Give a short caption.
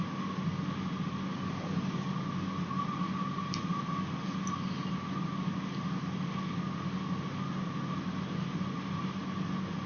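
Steady background hum and hiss, with a faint high whine held at one pitch throughout.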